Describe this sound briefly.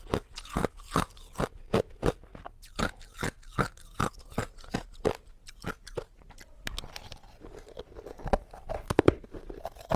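Crushed ice being chewed close to a lapel microphone.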